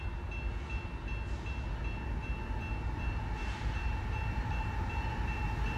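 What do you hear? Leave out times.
A diesel-hauled intermodal freight train led by BNSF locomotives approaching, its engine and wheel rumble growing steadily louder. A grade-crossing warning bell rings with an even, rapid repeat throughout.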